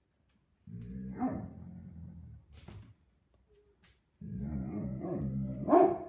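A Briard dog growling in two bouts, each rising into a bark, the second, near the end, louder.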